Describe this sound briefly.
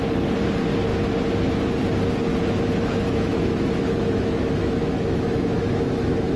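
Passenger ferry under way: its engines run steadily in a constant drone with a droning tone, over a dense rushing noise from the churned water of its wake.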